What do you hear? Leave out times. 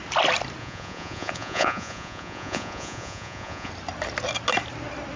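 Cleaver scraping the scales off a whole fish on a flat stone.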